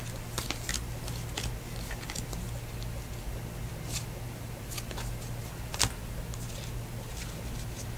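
2019 Bowman baseball cards being flipped and slid off a stack by hand: light, scattered clicks and rustles of card on card, one sharper click about five and a half seconds in. A steady low hum runs underneath.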